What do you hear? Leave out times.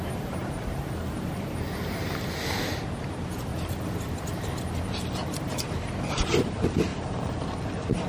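A dog panting quietly while grooming scissors make a few faint clicking snips, over a steady low background noise.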